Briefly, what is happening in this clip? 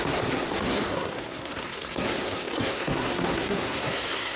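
1.3G 'Meteor Shower' fireworks cake firing a continuous barrage: dense rapid popping and crackling from overlapping aerial bursts, with several sudden louder surges.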